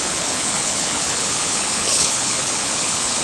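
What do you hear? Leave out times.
Steady rushing background noise, even and without any rhythm.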